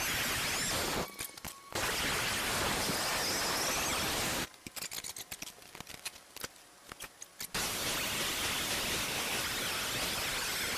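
Angle grinder with a cut-off wheel slicing through quarter-inch steel angle iron, running in long loud cuts. The cutting breaks off briefly about a second in, and stops for about three seconds midway before starting again.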